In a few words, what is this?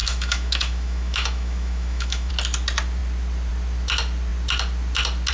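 computer keyboard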